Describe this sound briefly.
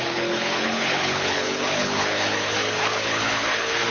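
Supercharged Chevy LSX V8 racing engine running under load on an engine dynamometer.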